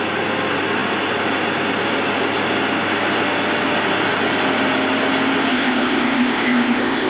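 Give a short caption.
Lux Intelligence vacuum cleaner running, its motor speed turned down from the handle's power buttons and back up again.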